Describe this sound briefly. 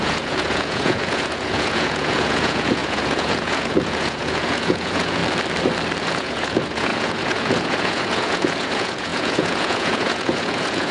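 Heavy rain pelting the car's roof and windscreen, heard from inside the car as a dense, steady patter of drops.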